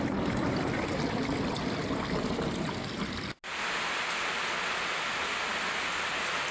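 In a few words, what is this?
thunderstorm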